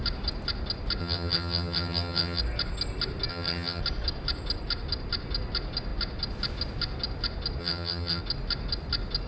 Shop of watches, New York
Shop of watches, urban traffic.